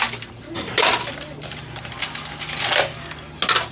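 Hard plastic clicks and clacks of Nerf toy blasters and their parts being handled and set down, a handful of sharp knocks with the loudest about a second in.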